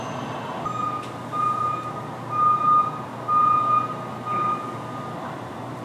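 A vehicle's reversing alarm beeping five times, about once a second, on one steady pitch, over a steady background hum of city noise.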